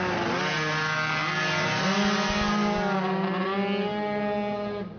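Tomos moped's two-stroke engine racing at high revs. The pitch climbs over the first two seconds, steps up about two seconds in, holds steady, then drops away suddenly near the end.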